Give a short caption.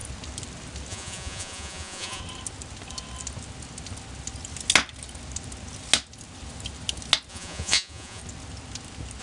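Wood logs burning in a fireplace.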